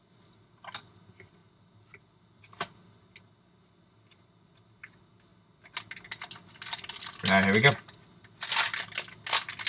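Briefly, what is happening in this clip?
A foil trading-card pack being opened and its cards handled.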